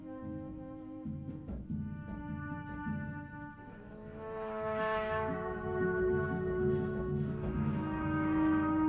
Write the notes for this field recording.
im konzertraum des improvisationsmekka der domstadt - hier ausschnitt aus einer trioimprovisation mit dem irischen gitarristen O' Leary, soundmap nrw: social ambiences/ listen to the people - in & outdoor nearfield recordings